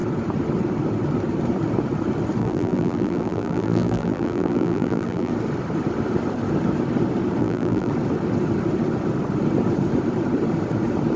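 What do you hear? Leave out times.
Car driving at a steady speed on a paved road: continuous, even road noise from the tyres and engine.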